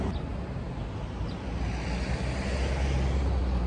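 Low, steady vehicle rumble that grows stronger about two seconds in.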